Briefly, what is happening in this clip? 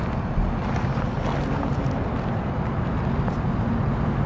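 Lifted Ford Super Duty pickup truck's engine idling steadily, a low even hum.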